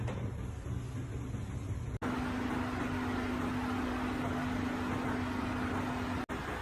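Casting-factory machinery running: a low, steady hum for the first two seconds, then it changes abruptly to a louder steady hiss and drone at the slurry-dipping station. It drops out briefly near the end before a similar hum resumes.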